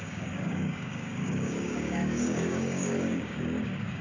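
A motor vehicle engine running loud and low-pitched, louder through the middle and easing off near the end.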